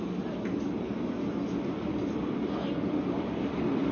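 MTR Island Line train approaching the platform without stopping: a steady rumble that grows louder about three and a half seconds in.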